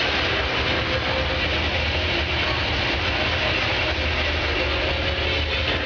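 Heavy engine of the Megasaurus car-eating robot dinosaur machine running steadily under load, a loud, continuous low drone.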